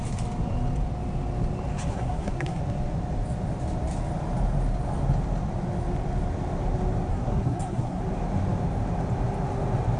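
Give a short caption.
Subway train running through a tunnel, heard from inside the front car: a steady low rumble with a faint steady whine over it and a few sharp clicks.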